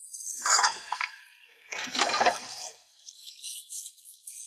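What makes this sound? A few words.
clinking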